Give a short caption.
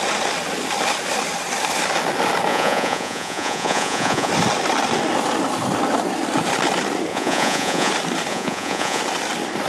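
Snowboard sliding and scraping over packed snow, with wind rushing over the microphone: a steady noisy rush broken by many short scratchy scrapes.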